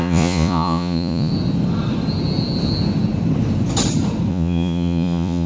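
Dongguan Line 2 metro train heard from inside the car, rumbling as it brakes to a stop at a station, with a high steady squeal for a couple of seconds. About four seconds in, the car doors open with a sharp burst of noise, followed by short high beeping tones.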